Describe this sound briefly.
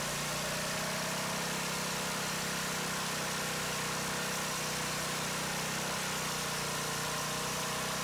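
Small single-cylinder air-cooled engine running loudly and steadily on vapour drawn from a GEET bubbler and reactor fuel processor.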